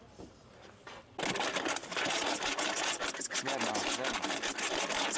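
About a second in, a narcotics detection dog starts sniffing hard close by as it searches for a drug scent: a fast run of short hissing breaths, several a second.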